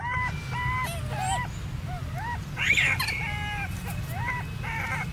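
Baby rhesus macaque cooing and whimpering: a run of short, high, tonal calls, many rising at the end, about two a second, with one louder, higher rising call about three seconds in, over a steady low rumble.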